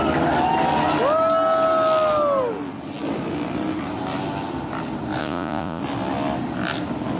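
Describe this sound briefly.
Racing motorcycle engines on a circuit.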